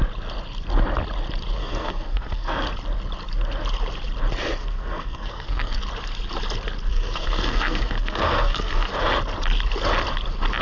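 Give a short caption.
Sea water splashing and sloshing right at a board-mounted GoPro at the water's surface, with many irregular splashes.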